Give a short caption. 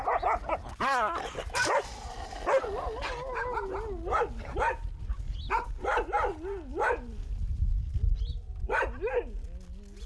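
Several dogs barking and yelping in a group, mixed with a few drawn-out, wavering cries.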